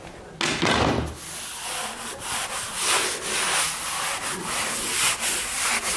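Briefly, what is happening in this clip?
Hands sweeping and rubbing across a sheet of kraft-backed oak veneer, pressing it down onto a glued panel.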